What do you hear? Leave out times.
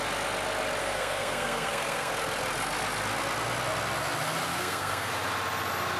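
County 1884 tractor's six-cylinder diesel engine running steadily.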